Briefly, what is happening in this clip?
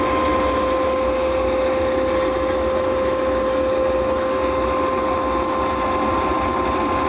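Klimov VK-1 centrifugal-flow turbojet engine running steadily: a constant whine over a dense rush of engine noise.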